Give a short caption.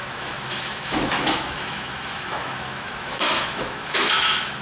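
Improvised percussion on a chair, floor and pot lid: short scrapes and knocks, about seven of them at irregular intervals, over a steady low hum.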